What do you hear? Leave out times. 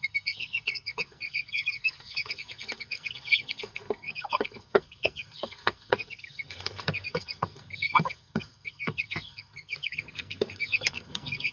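Young chicks peeping almost without pause in fast, high cheeps, while a Herati hen clucks low among them. Sharp taps scattered throughout are beaks pecking at feed on a concrete floor.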